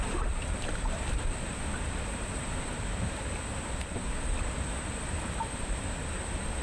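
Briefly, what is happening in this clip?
Steady outdoor rumble and hiss with a constant high-pitched whine, broken by a few light clicks and knocks.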